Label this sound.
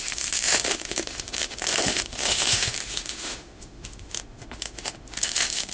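foil wrapper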